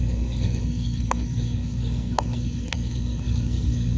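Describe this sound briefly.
Four sharp clicks, spaced unevenly, from the buttons of a small plastic push-button fidget toy being pressed. A steady low hum runs underneath.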